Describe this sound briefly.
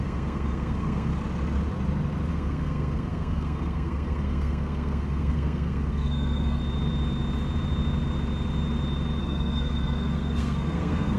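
Dennis Enviro 500 bus's Cummins ISL8.9 straight-six diesel engine idling.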